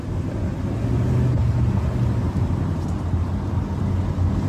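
Car engine and road noise heard from inside the cabin of a slowly moving car: a steady low hum with rumble.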